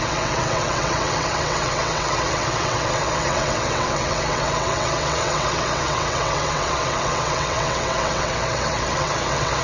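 Wood-Mizer portable band sawmill's engine running steadily at an even pitch, with no change in load or speed.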